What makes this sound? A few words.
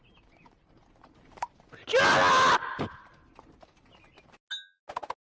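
whinny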